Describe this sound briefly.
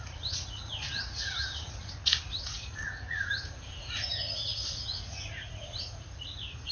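Several wild birds chirping and calling among the trees.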